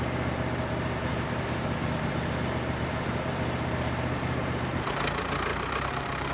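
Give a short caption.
Tractor engine idling steadily.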